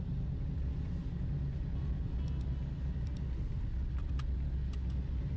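Steady low rumble of a car on the move, road and engine noise heard inside the cabin, with a few light clicks midway.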